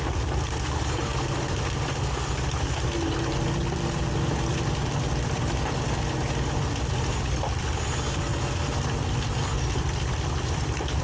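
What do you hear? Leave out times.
Fishing boat's engine running steadily, a low, even drone.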